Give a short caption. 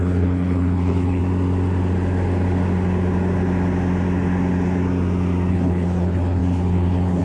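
Single-engine light aerobatic plane's piston engine and propeller running hard, heard from inside the cockpit during aerobatic manoeuvres. The drone is steady throughout, with slight rises and falls in pitch as the plane rolls and turns inverted.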